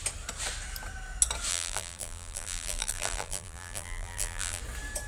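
Ratchet wrench clicking in quick, irregular runs of ticks as the bolts on a truck differential are turned and tightened.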